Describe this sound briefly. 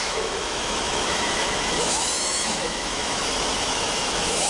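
Axis drives of a METBA three-axis CNC bed milling machine whining in about six separate sweeps that rise and fall in pitch as the axes traverse, over a steady loud hiss.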